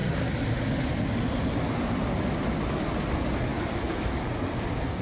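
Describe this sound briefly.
Rushing water of a rocky brook cascading over boulders and small falls, a steady, even roar.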